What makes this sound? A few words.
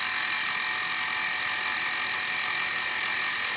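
milling machine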